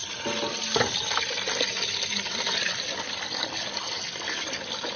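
Water from a hose pouring steadily into an aluminium pot of raw meat pieces as hands rinse the meat, with a light knock about a second in.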